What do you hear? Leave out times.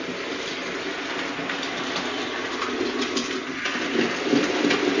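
Hornby OO gauge model of the West Country class locomotive Blackmoor Vale running on the layout track: a steady electric motor hum with scattered light clicks from its wheels on the rails.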